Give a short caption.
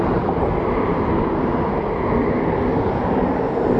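Steady rush of highway traffic, with cars and trucks passing on the roadway beside the bridge.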